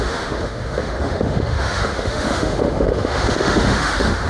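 Wind buffeting the microphone over the rush of water along the hull of a sailing yacht under way.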